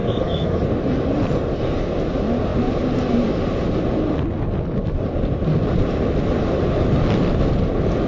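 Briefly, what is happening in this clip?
Wind rushing over a helmet camera's microphone, mixed with the rumble of a downhill mountain bike's tyres running fast over a dirt and gravel track. The noise is loud and steady throughout.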